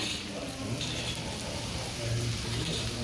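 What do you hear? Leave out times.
Stainless-steel bowls, trays and metal utensils clinking and clattering.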